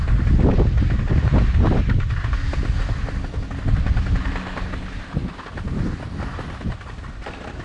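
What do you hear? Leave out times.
Snow scraping and chattering under a rider being towed up a T-bar surface lift over firm, rutted spring snow, with a continuous low rumble.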